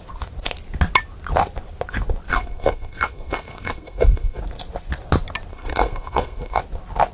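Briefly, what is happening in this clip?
Close-up crunching and chewing of chunks of Ural edible clay, a steady run of sharp, crackly bites and crunches.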